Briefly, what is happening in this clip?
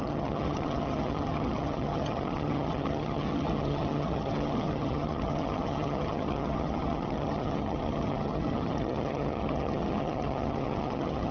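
Steady rush of wind over the camera microphone mixed with the roll of the speed trike's hard wheels on asphalt as the unpowered gravity trike runs downhill at speed.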